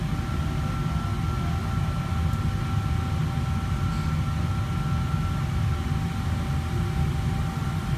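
Steady low mechanical drone of commercial kitchen machinery and ventilation, with two faint steady whines on top; the higher whine stops about five and a half seconds in.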